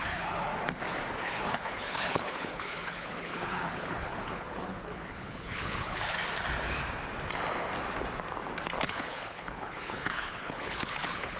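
Ice hockey play in an echoing rink: skates scraping the ice under a steady wash of noise, with sharp clacks and knocks of sticks, puck and boards scattered throughout.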